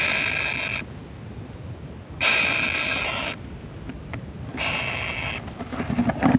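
Kingfisher nestlings' begging calls: three harsh, buzzy calls about a second each with short gaps between them, followed by a few faint scratching clicks in the nest near the end.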